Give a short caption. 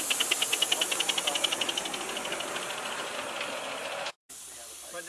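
Live-steam model Ivatt 2-6-2 tank locomotive with its cylinder drain cocks open, blowing steam forwards strongly.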